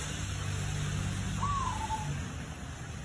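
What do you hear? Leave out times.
Zebra dove (perkutut) cooing.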